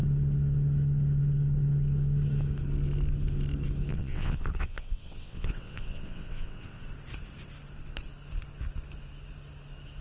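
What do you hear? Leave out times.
Motorboat engine running steadily at cruising speed with a deep, even hum.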